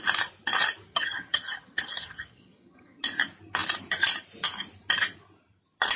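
Metal spoon scraping thick curd out of a plastic bowl into a steel mixing bowl: a run of short scrapes and clinks with brief pauses, stopping shortly before the end.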